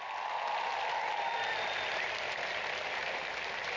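Large audience applauding, building up over the first second and a half and then easing off slightly.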